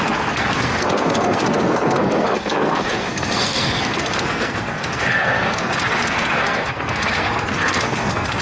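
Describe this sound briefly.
Polygon Siskiu N9 mountain bike rolling fast down a dirt trail: a steady rush of tyres on dirt and air noise that swells and dips, with frequent rattles and knocks from the bike.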